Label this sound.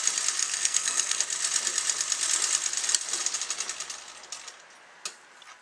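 sewing machine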